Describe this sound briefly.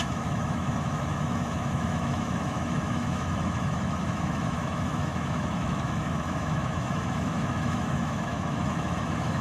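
KS 9300 combine harvester harvesting ripe rice, its diesel engine and threshing machinery running steadily and growing louder as it comes closer.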